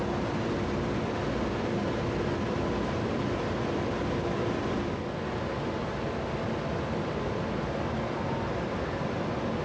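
Steady rushing background noise with faint steady hums, dipping briefly about five seconds in.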